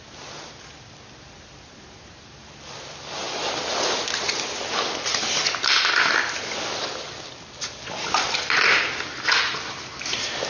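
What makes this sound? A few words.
handling noise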